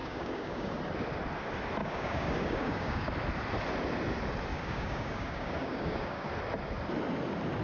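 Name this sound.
river rapids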